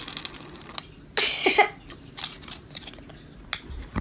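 Plastic Play-Doh tubs and a lump of Play-Doh being handled on a table: scattered clicks and rustles, with a louder rasping burst about one and a half seconds in.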